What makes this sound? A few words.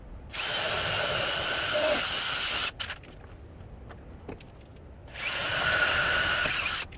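drill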